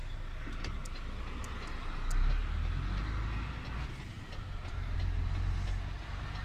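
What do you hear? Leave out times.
Lorry's diesel engine running on the move, heard from inside the cab as a low drone that swells and eases off a few times, with faint road noise and a few light clicks.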